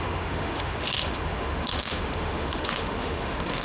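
Someone biting and chewing crisp fried food with the mouth close to the microphone: a handful of sharp crunches, the loudest about a second in and around two seconds, over a steady low background hum.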